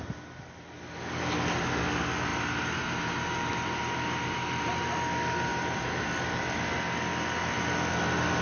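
Newly installed Goodman 3-ton split-system condenser running just after start-up, its compressor and fan giving a steady hum while the system pressures stabilize. The sound dips for about a second near the start, then holds steady.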